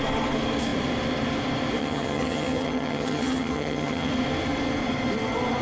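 Natural-gas furnace's draft-inducer (exhaust) fan motor running with a steady hum during start-up, ahead of ignition.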